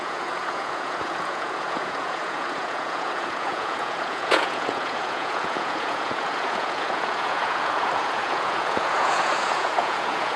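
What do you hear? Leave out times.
Raindrops falling into a puddle on wet ground, many separate drops ticking.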